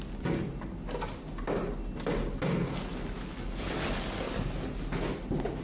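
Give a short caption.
Plastic wrapper rustling and several knocks as a ZKTeco DVR, a small plastic-cased video recorder, is unwrapped and handled on a tabletop.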